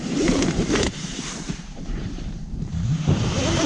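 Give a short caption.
Tent door zip being unzipped from inside in a few long pulls, each a rising zipping sweep.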